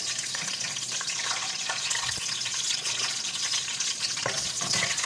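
Whole spices and onion sizzling in hot oil in a pot, with a wooden spatula stirring through them. A brief knock about four and a half seconds in.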